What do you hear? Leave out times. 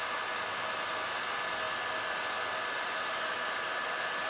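Hot air gun running steadily: an even rush of blown air with a faint steady whine from its fan motor, heating old car paint until it blisters.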